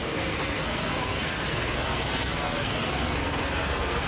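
Road traffic on a busy city street: a steady rumble of passing cars and scooters that fades in at the start and slowly grows louder.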